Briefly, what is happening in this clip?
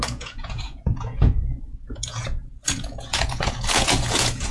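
Cardboard trading-card boxes being cut and torn open and handled, with foil card packs crinkling as they are pulled out: a run of irregular tearing, scraping and rustling noises.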